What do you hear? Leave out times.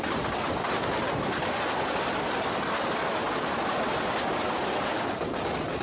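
Firecrackers packed inside a burning Ravan effigy going off.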